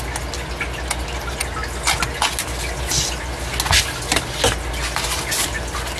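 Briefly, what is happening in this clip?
Paper pages of an album photobook being flipped through by hand, a run of soft rustles and light clicks, with a few sharper taps.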